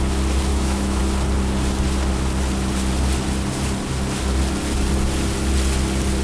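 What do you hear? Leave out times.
A jon boat's outboard motor running steadily under way, a constant low engine drone with an even hiss of rushing water and wind over it.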